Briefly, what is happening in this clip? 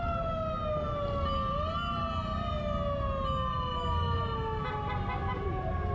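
Several fire truck sirens sounding together, their overlapping wails sliding slowly down in pitch and jumping back up out of step, with some holding a steady note, over a low engine rumble.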